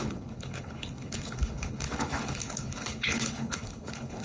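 Plastic wrapper of an Elise wafer biscuit crinkling and crackling as fingers pull it open: a quick run of small crackles, with a louder burst of crinkling about three seconds in.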